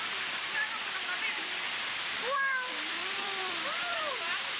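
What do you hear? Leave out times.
Tall waterfall pouring steadily into its plunge pool, a constant loud rush.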